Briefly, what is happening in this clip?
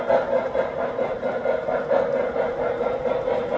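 Lionel O-gauge model freight cars rolling along metal track: a steady rumble with a rapid flutter of wheels running over the rails.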